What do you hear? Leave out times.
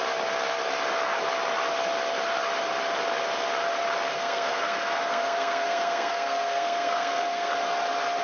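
Suzuki motorcycle riding at highway speed: a steady rush of wind and road noise.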